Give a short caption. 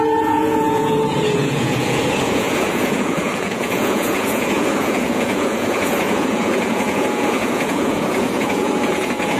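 Diesel-hauled passenger train sounding its multi-tone horn in three blasts, the third the longest.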